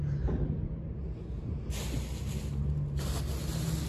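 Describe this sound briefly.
A vehicle engine running steadily as a low hum.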